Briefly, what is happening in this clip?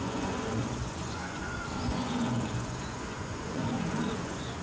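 Chairlift chair running along its haul cable past a lift tower: a steady low rumble and hiss.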